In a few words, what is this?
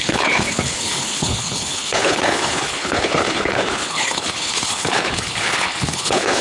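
fireworks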